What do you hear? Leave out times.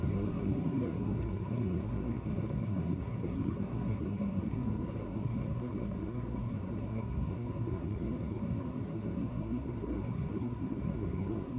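Gas furnace lighting.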